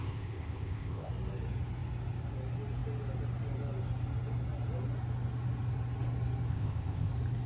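A steady low hum, with faint voices in the background.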